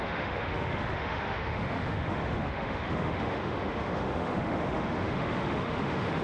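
F-35B Lightning II's single turbofan engine (Pratt & Whitney F135) at takeoff power, a steady rushing noise heard from a distance as the jet rolls down the runway and lifts off.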